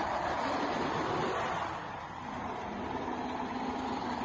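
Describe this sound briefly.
Diesel engine of an International ProStar day-cab tractor running as the truck pulls away across gravel.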